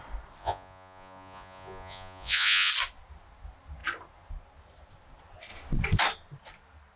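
Fresh parsley and dill being picked and torn by hand, the stems snapping and the leaves rustling. Two louder tearing rustles, the first about two and a half seconds in and the second about six seconds in, among small clicks.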